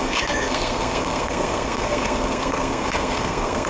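Screwdriver tip flicking the DIP switches on an inverter air-conditioner's control board, giving a few short, sharp clicks at irregular intervals.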